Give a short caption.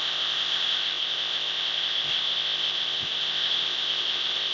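O.S. 50 Hyper two-stroke nitro glow engine of a Hirobo SDX 50 RC helicopter running steadily on the ground.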